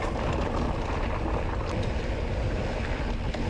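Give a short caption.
E-mountain bike coasting downhill: steady wind noise on the microphone with tyre rumble and a dense clatter of small knocks and rattles from the bike.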